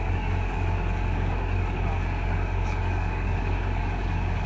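Kubota combine harvester diesel engine running steadily at an even speed, with a strong low hum and no revving.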